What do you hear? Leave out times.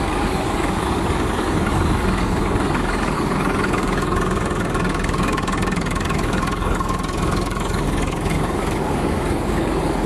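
Tractor-driven groundnut thresher running steadily: the tractor's diesel engine working under load together with the churn of the threshing drum, with no breaks.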